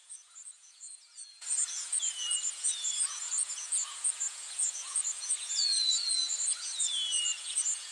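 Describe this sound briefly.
Nature ambience of insects trilling in a fast, steady pulsing chorus.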